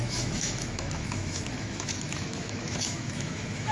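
Metal teaspoon stirring a watery, foamy shampoo-and-water mixture in a small plastic cup, with irregular light clicks and scrapes of the spoon against the cup.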